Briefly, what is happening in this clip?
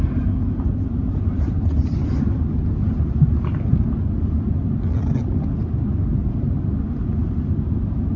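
Steady low rumble inside an electric suburban train carriage.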